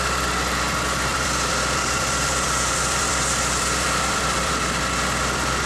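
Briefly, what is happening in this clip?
Steady drone of machinery running, with a constant faint high tone over a low hum and no change in level.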